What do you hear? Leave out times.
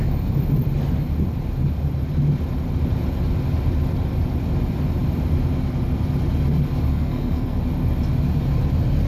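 A car driving steadily along a road, with a continuous low rumble of tyres and engine.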